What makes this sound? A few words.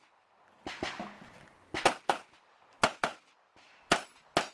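pistol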